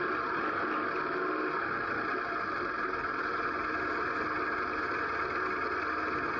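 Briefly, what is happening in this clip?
Motorcycle engine idling and ticking over at walking pace, a steady even hum with no changes in pitch.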